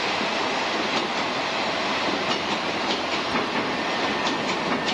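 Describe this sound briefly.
Electric-locomotive-hauled passenger train passing close by: a steady rushing rumble of wheels on rail.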